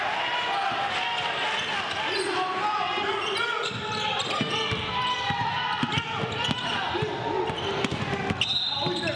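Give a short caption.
Basketball game sounds on a hardwood gym floor: a ball bouncing over and over amid players' and spectators' shouting voices, all echoing in a large hall.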